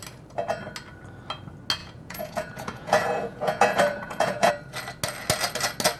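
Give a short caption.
Eyepiece tray being fitted onto a telescope tripod's centre rod: scattered clinks and knocks as it is set in place, a few of them briefly ringing.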